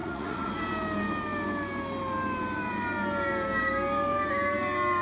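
Police sirens winding down: several long tones slide slowly downward together, and the lowest one turns and rises again about three and a half seconds in.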